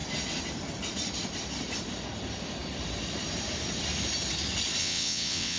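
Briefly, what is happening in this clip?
Freight cars rolling past on a curve: a steady rumble of steel wheels on rail with high-pitched wheel flange squeal coming and going over it, the squeal caused by the wheels grinding against the rail through the curve.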